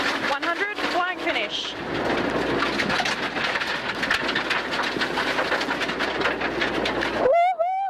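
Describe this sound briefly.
Rally car engine revving hard and changing gear, its pitch climbing and dropping several times, heard from inside the cabin over a steady rattle of gravel and stones hitting the underbody.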